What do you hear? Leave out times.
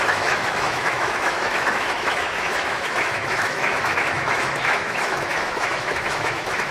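Audience applauding, a dense patter of many hands clapping that gradually fades away.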